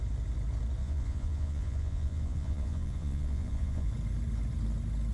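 Twin piston engines of a Beechcraft Baron B55 running steadily at low power on the ground, heard from inside the cockpit as a constant low drone.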